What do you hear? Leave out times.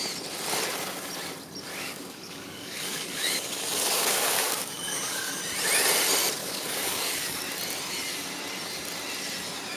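Traxxas 1/16 E-Revo radio-controlled truck's electric motor whining, rising and falling in pitch as the truck repeatedly speeds up and slows, with its tyres spraying dirt.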